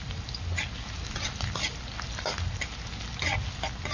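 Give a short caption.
Shallots, garlic and ginger sizzling in oil in a wok, with a spatula clicking and scraping against the pan as they are stirred.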